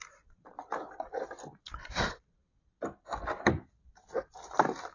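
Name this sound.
cordless drill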